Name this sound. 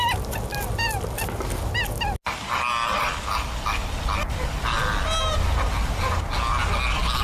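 flamingo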